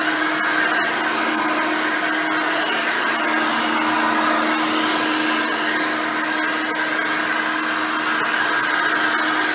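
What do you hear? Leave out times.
Hoover Elite 600 upright vacuum running steadily as it is pushed over carpet: a constant motor-and-fan whine of several steady tones over rushing air. It has a 6-amp motor, a 9-blade fan and a brush roll sweeping the pile.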